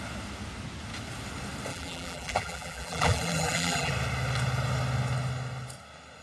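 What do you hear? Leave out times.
Street traffic noise.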